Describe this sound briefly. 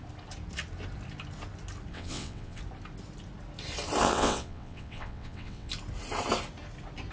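Close-miked eating sounds: wet chewing with many small mouth clicks.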